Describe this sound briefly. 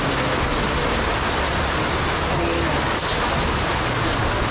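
Heavy rain pouring steadily, a dense even hiss of rain on surfaces, with a low rumble beneath it.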